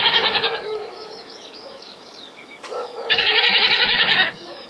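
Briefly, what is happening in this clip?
A goat bleating: four long, wavering calls, the last one short.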